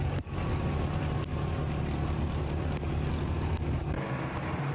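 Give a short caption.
A vehicle engine running loudly and steadily.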